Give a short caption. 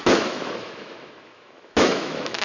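Russkaya Pirotekhnika RS7079 'Novogodnyaya belochka' firework cake of 19 one-point-one-inch shots firing in quick succession.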